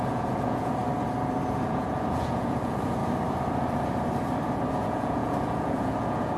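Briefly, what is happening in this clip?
City transit bus heard from inside the passenger cabin.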